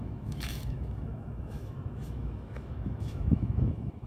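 Wind buffeting the phone's microphone: a steady low rumble that swells near the end, with a few faint clicks from the phone being moved.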